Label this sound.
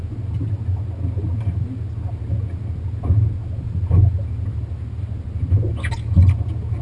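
boat hull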